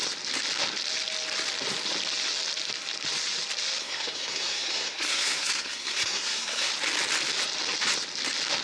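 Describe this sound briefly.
Wrapping paper being torn and crumpled off gift boxes by hand: a dense, continuous crackling rustle with sharper rips.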